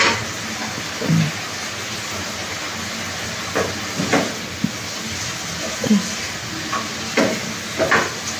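Vegetables sizzling in a stone-coated frying pan with a steady hiss, stirred with a wooden spatula that scrapes and knocks against the pan every second or two.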